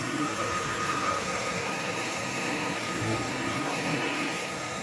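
CNC router for milling plastic boxes running on test, its axis motors moving the spindle head with a steady whine. The whine glides down and stops a little under four seconds in, over a lower steady hum and hiss.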